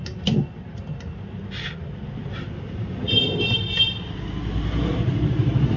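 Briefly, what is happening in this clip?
Laminated wooden dressing-table drawer and cabinet doors being handled.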